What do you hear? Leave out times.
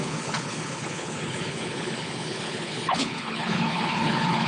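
Small aircraft touching down and rolling out on a runway. Steady airflow noise.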